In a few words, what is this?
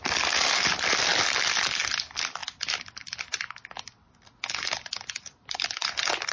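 plastic bag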